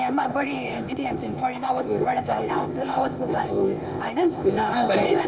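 Speech only: people talking in conversation, with chatter around them.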